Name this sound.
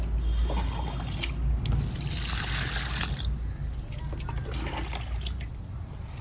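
pouring liquid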